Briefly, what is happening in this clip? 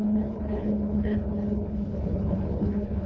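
Tram in motion: a steady hum in several tones from its drive, over a low rumble of wheels on rails, with occasional short clicks.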